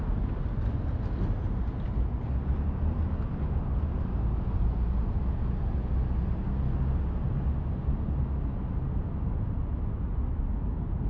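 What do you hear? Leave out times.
City street traffic: vehicle engines running and passing in a steady rumble.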